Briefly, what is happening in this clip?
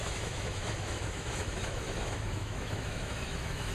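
Double-stack container train's loaded well cars rolling past.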